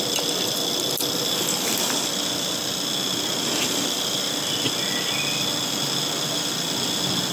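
Small electric draught fan on the chimney of a coal-fired live-steam garden-railway locomotive, running with a steady whir to draw up the freshly lit coal fire. A single sharp click comes about a second in.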